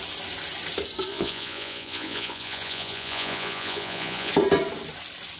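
Kitchen tap running into a sink while a cooking pot is rinsed under it. A few clanks of the pot ring out over the water, the loudest about four and a half seconds in.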